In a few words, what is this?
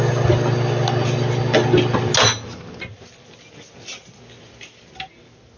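microwave oven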